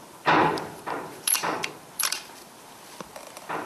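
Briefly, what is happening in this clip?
An air rifle being handled: a run of soft knocks and rustles.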